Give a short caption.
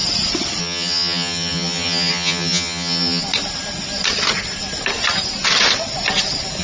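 A machete chopping and cutting dry palm fronds.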